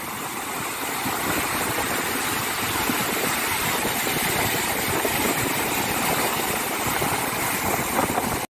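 Sea surf washing onto a sandy shore, with wind buffeting the microphone; the sound cuts off suddenly near the end.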